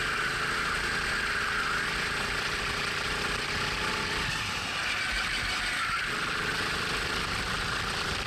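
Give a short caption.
Rental kart engine heard from the driver's seat, running hard under wind noise as the kart laps the track.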